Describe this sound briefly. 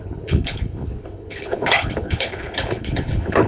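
Irregular clicks and knocks of hands handling plastic parts around the engine cover and air intake duct in an engine bay.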